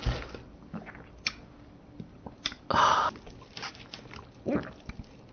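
A person drinking iced watermelon juice through a straw close to the microphone: short sips, one loud slurp about two and a half seconds in, and gulps of swallowing near the end.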